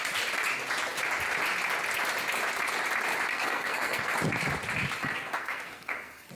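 Audience applauding, then dying away about six seconds in.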